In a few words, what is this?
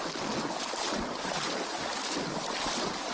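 wading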